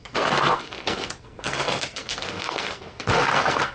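Plastic bait bags crinkling and rustling in irregular bursts as a stack of packaged soft-plastic lures is handled and set down on a pile of other packages, with a few small clicks of packaging.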